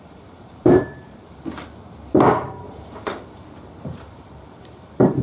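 A series of sharp knocks and clatters of hard objects on wood, about a second apart, as the freshly glued wooden radio cabinet is handled. The loudest knock comes about two and a half seconds in and dies away briefly.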